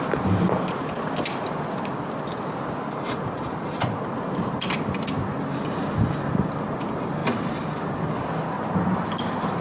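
A small blade scraping and picking loose splinters of old wood from the edge of a chest of drawers' top: scattered light clicks and snaps over steady background noise.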